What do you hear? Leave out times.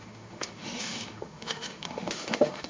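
Drinking mango green milk tea with coconut jelly and tapioca pearls through a wide bubble-tea straw at a close microphone.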